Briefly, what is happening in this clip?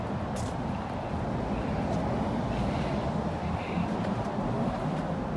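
Steady low hum of distant road traffic, with no distinct events.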